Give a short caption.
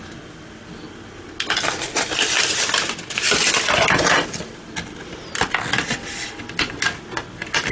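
Thin plastic casing of an HP CM03XL laptop battery pack being pried open along its glued seam.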